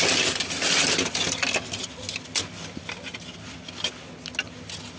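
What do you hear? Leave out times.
Dry sticks and twigs being handled and stacked onto a heap of dry grass for a fire lay.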